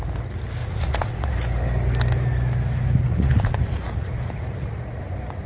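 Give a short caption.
Freight train of tank cars rolling past.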